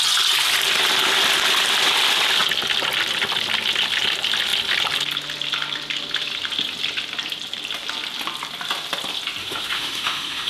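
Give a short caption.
Whole fish going into hot oil in a wok.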